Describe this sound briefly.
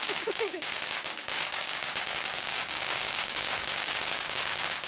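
Firework fountain on the ground spraying sparks, a dense, steady crackling and hissing with a couple of brief dips.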